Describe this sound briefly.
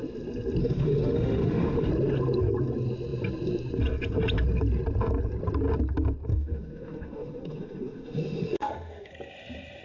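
Underwater water and bubble noise picked up through the camera housing.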